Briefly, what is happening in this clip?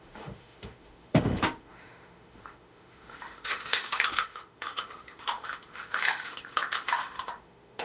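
Kitchen clatter as dishes, utensils and cupboard doors are handled.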